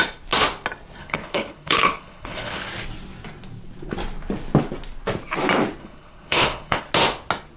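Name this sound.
hammer on anvil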